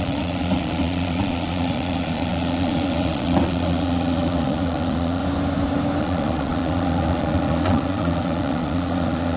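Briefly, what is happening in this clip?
JCB NXT tracked excavator's diesel engine running steadily as the machine digs into a soil bank. A handful of brief sharp knocks from the bucket striking earth and stones sound over it.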